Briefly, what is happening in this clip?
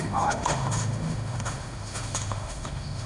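Tennis balls struck with rackets in a rally on a hard court.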